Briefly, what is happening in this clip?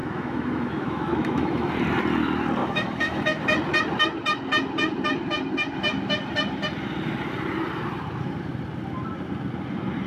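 Steady engine and road noise from a vehicle driving on a highway.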